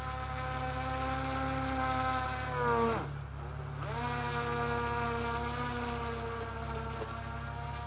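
Motor and air propeller of a handmade radio-controlled fan boat running steadily. About two and a half seconds in, the pitch falls steeply, then about a second later climbs back up and holds steady again.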